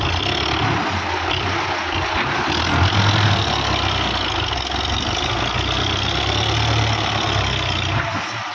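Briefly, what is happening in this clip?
Belarus tractor's diesel engine running under load as it tries to haul a loaded sand trolley through mud.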